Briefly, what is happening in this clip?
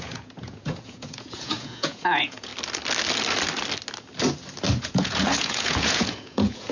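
Clear plastic packaging crinkling and rustling in irregular bursts, mixed with knocks and scrapes of cardboard as a boxed printer is pulled out and handled.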